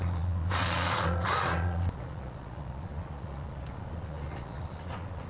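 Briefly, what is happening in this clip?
Cordless electric screwdriver running in spurts, driving the screws that hold the gas valve back onto the burner assembly.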